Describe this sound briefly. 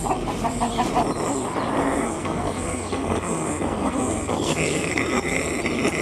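Domestic chickens clucking.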